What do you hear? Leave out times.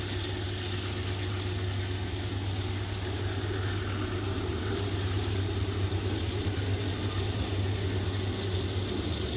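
Diesel-electric freight locomotives passing at close range with their engines running, a steady low drone mixed with the rumble of the train on the rails.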